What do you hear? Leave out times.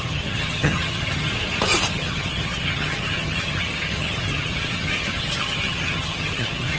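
A few sharp knocks of a knife and cleaver against a plastic cutting board as raw chicken is cut up.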